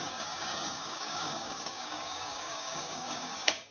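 High-voltage plasma device with copper coils running with a steady hiss, then a switch clicks near the end and the sound cuts off.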